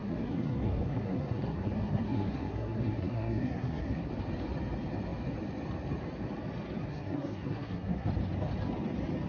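Steady low rumble of a moving vehicle heard from inside its cabin: engine and road noise with a faint low hum.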